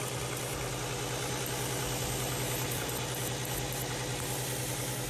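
Audi 3.2-litre V6 engine idling steadily. It has a vacuum leak through a hole at the back of the valve cover, which the owner puts down to a broken PCV valve diaphragm and blames for its rough, uneven idle.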